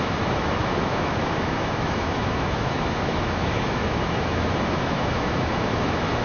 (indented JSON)
{
  "title": "Scarborough, UK - Autumn, St Mary's Church, Scarborough, UK",
  "date": "2012-10-13 06:20:00",
  "description": "Binaural field recording of St Mary's Church. A windy day.",
  "latitude": "54.29",
  "longitude": "-0.39",
  "altitude": "56",
  "timezone": "Europe/London"
}